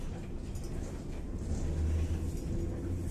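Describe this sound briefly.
Cabin of a moving Kyiv-12.03 trolleybus: a steady low hum and road rumble that swell and ease a few times, with light clicking and rattling from the body.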